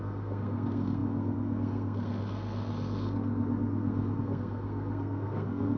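Fishing boat's engine running steadily with a low hum that swells and eases. A hiss comes and goes three times over it.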